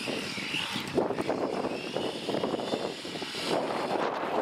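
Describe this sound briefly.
1/10-scale RC car driving on rough asphalt: a steady rumble of tyres on the coarse road surface.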